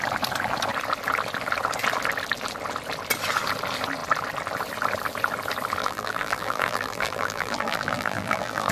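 Fish curry boiling in a steel wok over a wood fire: a steady, dense bubbling with many small pops.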